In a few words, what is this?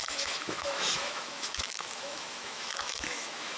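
LEGO model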